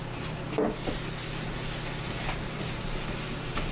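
A felt whiteboard eraser rubbing back and forth over a whiteboard, wiping off marker writing, with a short sharp knock about half a second in.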